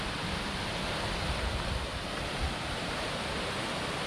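River water rushing over rocky rapids and small falls: a steady rush of white water, with a low rumble of wind on the microphone.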